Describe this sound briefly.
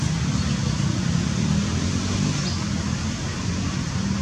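Steady outdoor background noise.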